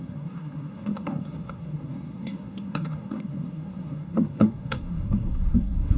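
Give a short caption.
Scattered light clicks and taps of a screwdriver working at screws and parts in a plastic chainsaw gearbox housing.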